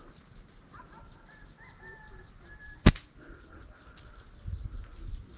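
A bird gives short gliding whistled calls for about two seconds, then comes one sharp, loud snap of a rubber slingshot being shot, a little over two and a half seconds in.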